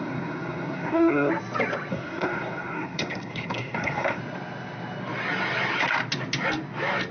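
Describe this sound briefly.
Rimage robotic CD duplicator running: its disc-transport arm and drive trays moving.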